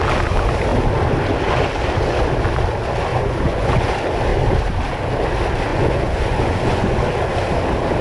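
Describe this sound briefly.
Water rushing and splashing down a water-slide channel as inner tubes ride through it, with steady wind noise on the microphone.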